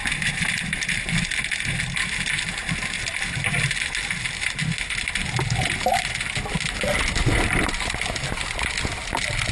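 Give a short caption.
Water and crackling clicks heard underwater through a camera housing.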